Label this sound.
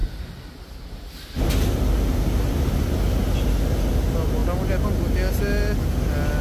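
boat wake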